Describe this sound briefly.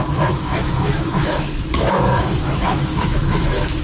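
Spatula stirring and scraping eggs around a frying pan, with irregular scrapes and light knocks against the pan over a faint sizzle.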